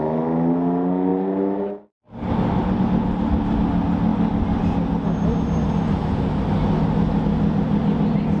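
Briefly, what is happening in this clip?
BMW M4 CS accelerating.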